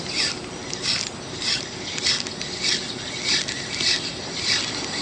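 Spinning reel being cranked to retrieve a lure, each turn of the handle giving a short whirr, roughly three turns every two seconds at an even pace.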